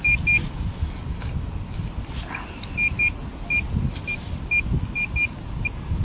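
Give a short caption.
Handheld metal-detecting pinpointer giving short high beeps, sometimes single and sometimes in quick runs of two or three, as its tip is pushed through wood-chip mulch. The beeping signals a metal target close to the tip. A low rustling rumble runs underneath.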